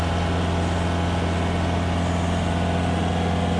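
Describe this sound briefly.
Reform Mounty slope tractor's engine running steadily under load inside the closed cab, driving a front-mounted SIP Opticut 260 mower through grass.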